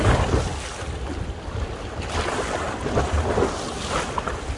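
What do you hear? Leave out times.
Wind buffeting the microphone over sea waves washing in, the hiss swelling and easing several times.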